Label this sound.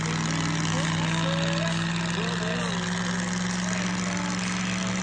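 car burnout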